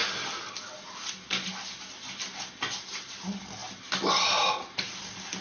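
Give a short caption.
Wet hands splashing and patting a mentholated aftershave splash onto a freshly shaved face.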